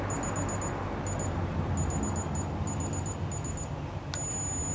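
Meyoung non-contact forehead thermometer beeping while it scans: short high beeps in quick runs, then one long beep about four seconds in, the prolonged beep that signals the reading has been taken.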